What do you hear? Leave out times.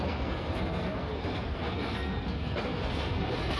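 Pakistan Railways passenger train rolling along the track beside the platform: a steady rumble of the coaches with repeated wheel clacks over the rail joints.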